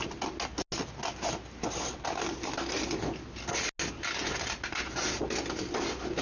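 Scissors cutting around a circle in black construction paper: a string of short, irregular snips.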